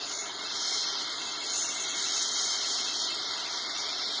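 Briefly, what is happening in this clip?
Gas torch flame running with a steady hissing rush as it melts sterling silver in a crucible, swelling a little now and then.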